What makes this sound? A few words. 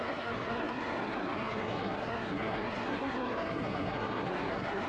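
rushing noise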